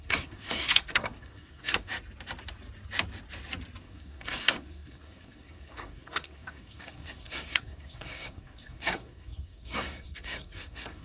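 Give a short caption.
Split bamboo slats rustling, scraping and clicking against each other as they are woven by hand into a bamboo wall frame.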